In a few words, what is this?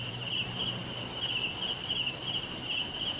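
cricket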